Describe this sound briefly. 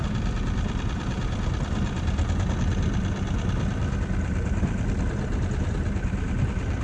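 Small outboard motor on an inflatable boat running steadily while trolling a spoon lure, with no change in pitch or loudness.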